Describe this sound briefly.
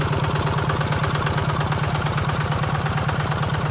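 Two-wheel walking tractor's single-cylinder diesel engine running with a fast, even chug while pulling a plough through dry field soil.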